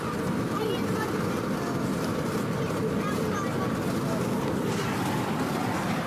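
Steady road and wind noise heard inside a moving vehicle's cabin at highway speed.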